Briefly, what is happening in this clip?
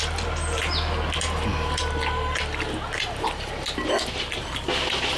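Mukbang eating sounds: close-up chewing and mouth noises, with chopsticks clicking against a plate and bowl in many short, irregular ticks.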